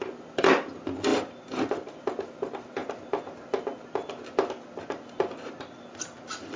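Hand screwdriver turning a screw into the sheet-metal frame of an LCD monitor's video board: a run of short metal clicks, about two or three a second, the loudest one near the start.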